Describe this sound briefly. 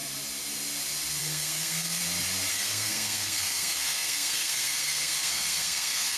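RSH 7151 steam locomotive starting away with its cylinder drain cocks open.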